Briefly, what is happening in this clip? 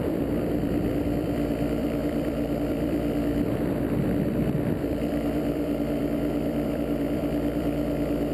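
Ultralight trike's engine and propeller running steadily in flight, a constant loud drone whose pitch holds level throughout.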